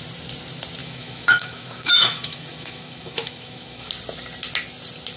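Whole spices sizzling and crackling in hot rice bran oil in a steel pot, a steady hiss with scattered small pops. A wooden spatula scrapes and knocks against the pot, loudest about one and a half seconds in.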